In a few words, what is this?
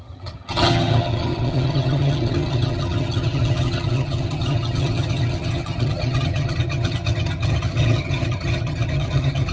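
boat engine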